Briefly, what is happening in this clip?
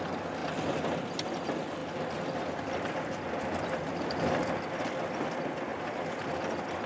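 Steady vehicle running noise: a constant engine hum under an even rumble, with scattered small rattles and clicks.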